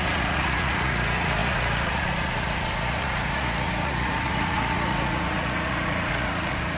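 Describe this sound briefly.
Simplicity riding lawn tractor's engine running at a steady speed as the tractor drives across grass.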